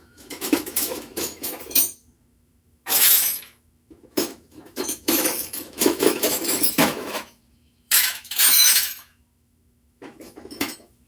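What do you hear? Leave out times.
Irregular metallic clanks, clinks and rattles of tools and metal parts being handled and set down, in short bursts with gaps between, over a faint steady hum.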